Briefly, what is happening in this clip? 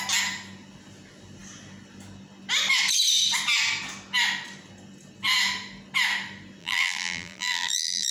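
Lutino Indian ringneck parakeet calling: a dozen or so short, loud calls in quick runs separated by brief pauses.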